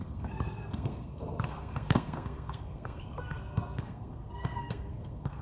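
Basketball bouncing on an outdoor hard court: several sharp bounces, the loudest a little under two seconds in, with short high squeaks in between.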